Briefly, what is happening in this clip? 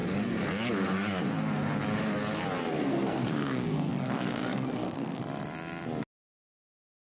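Several small-displacement motocross bikes (modified two-stroke 116cc and four-stroke 125cc) racing, their engines overlapping and revving up and down in pitch as the riders open and shut the throttle over the jumps.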